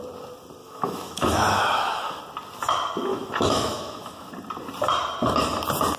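A man breathing hard in noisy gasps and exhales, about one every second or so, from the burn of a hot pepper he has just eaten. A few light knocks come in between.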